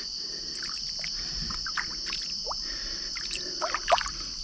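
Night insect chorus, a steady high-pitched drone, with faint scattered chirps and clicks and a couple of slightly louder clicks about four seconds in.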